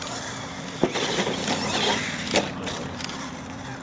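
Radio-controlled monster truck driving across artificial turf, its motor and tyre noise swelling about a second in, with two sharp knocks, one about a second in and one about two and a half seconds in.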